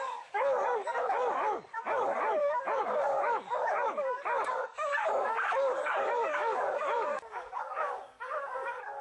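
A pack of bear hounds barking and bawling up at a treed black bear: several dogs' voices overlapping in a continuous din, easing somewhat in the last couple of seconds.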